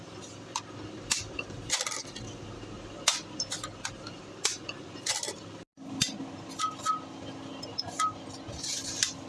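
Irregular sharp metal taps and clinks of a hammer striking a punch held on a steel truck clutch disc, knocking out its rivets, with a brief dropout about five and a half seconds in.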